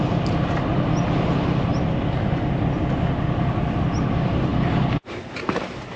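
Steady low rumble of wind on the microphone, with a few faint high chirps. After a sudden cut about five seconds in, footsteps on stone steps begin.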